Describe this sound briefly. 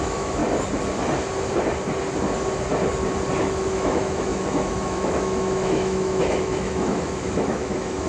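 Meitetsu 6000 series electric train running at a steady speed, heard inside the passenger car: the traction motors give a steady whine over the rumble of the wheels on the rails, with occasional clicks from the rail joints.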